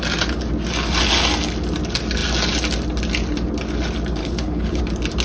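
Plastic ramen noodle packet crinkling as it is handled, with many small crackles throughout.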